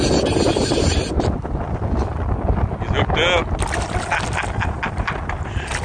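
Wind buffeting the microphone throughout, with a short voice-like sound about three and a half seconds in and a quick run of about six sharp clicks shortly after.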